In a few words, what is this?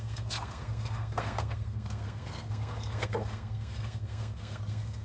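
motor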